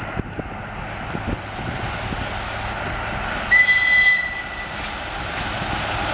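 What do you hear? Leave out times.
ChME3 diesel shunting locomotive running as it hauls a passenger train past, its engine's steady hum under the rolling noise and clickety-clack of the coaches' wheels on the rails.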